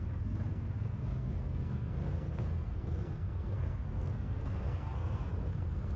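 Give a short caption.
ATV engine running steadily under load while driving through mud and water, with mud and water churning and splashing from the tyres.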